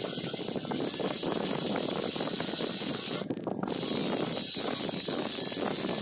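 Bench grinder running with abrasive finishing wheels, a small metal banjo oil can pressed against them, giving a steady high squeal. The squeal breaks off briefly past the middle as the can is lifted off, then resumes.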